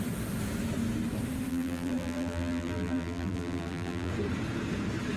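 EP07 electric locomotive pulling a passenger train away from the platform: a steady low hum and rumble as the locomotive and then the first coach roll slowly past on the rails.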